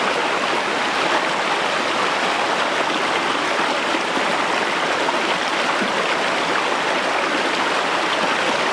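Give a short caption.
Shallow rocky stream running steadily over and between stones.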